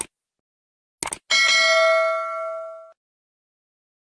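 A few short clicks, then a single bell-like ding that rings for about a second and a half and fades away.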